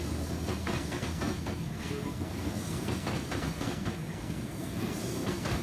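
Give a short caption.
Covered hopper cars of a freight train rolling past: a steady rumble of steel wheels on rail, with rapid clicking as the wheels cross rail joints.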